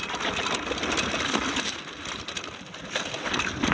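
Downhill mountain bike clattering over a rough dirt trail at speed: a rapid, uneven rattle of the bike's parts and tyres on loose dirt.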